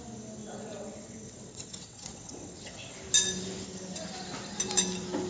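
A spoon clinking against a bowl as someone eats: a few light clinks, the loudest about three and a half seconds in.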